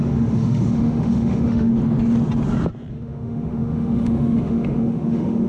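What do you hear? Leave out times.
Boat's electric trolling motor humming steadily at a constant pitch, with a few sharp clicks of rod and reel handling.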